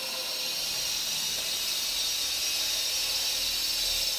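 Small radio-controlled coaxial helicopter (T-Series T-23) in flight, its electric rotor motors and twin rotors giving a steady high whine.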